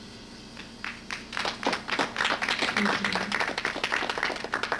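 Audience applause, starting as scattered claps about a second in and building quickly to steady clapping.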